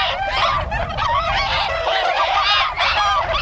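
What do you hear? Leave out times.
A flock of Bewick's swans calling together, many honking calls overlapping in a continuous chorus.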